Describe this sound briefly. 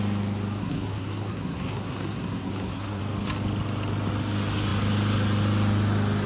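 Honda walk-behind lawn mower's single-cylinder four-stroke engine running steadily while cutting grass, its hum swelling and fading as the mower moves toward and away across the lawn.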